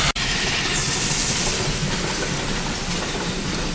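Steady rumble heard from inside a car, with the heritage train's carriages rolling along the rails close by. The sound drops out for an instant about a third of a second in.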